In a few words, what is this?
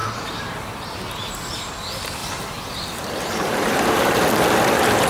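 water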